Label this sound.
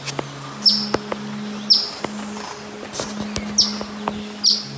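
eastern phoebe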